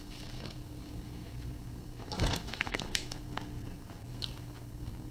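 A person chewing food close to the microphone, with a few soft crunchy clicks about two to three and a half seconds in, over a steady low hum.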